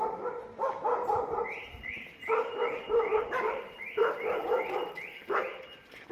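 Street dogs barking repeatedly in short bouts.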